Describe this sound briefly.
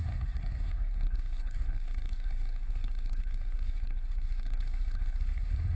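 Polaris 800 twin-cylinder engine of an off-road vehicle running under way on a trail, its note shifting up and down as the throttle changes.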